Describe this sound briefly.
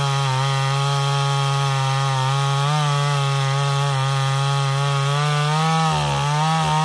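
A chainsaw runs steadily at high revs, cutting through a durian log.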